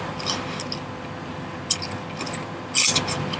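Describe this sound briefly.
A person slurping instant cup ramen noodles off chopsticks: three short slurps.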